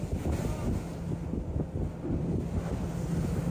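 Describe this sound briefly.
Wind buffeting the microphone over the wash of the sea around a boat, a steady low rumble.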